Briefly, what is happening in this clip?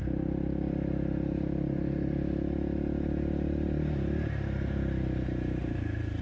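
KTM 450 supermoto's single-cylinder four-stroke engine under way, revving up and dropping back again and again as the rider accelerates and shifts.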